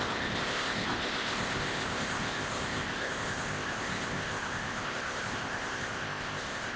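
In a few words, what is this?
wind noise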